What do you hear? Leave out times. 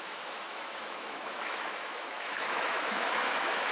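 Gentle small waves of the Mediterranean breaking and washing up a pebble beach, the water rolling over the pebbles.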